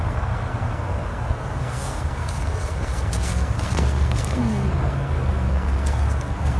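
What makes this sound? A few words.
traffic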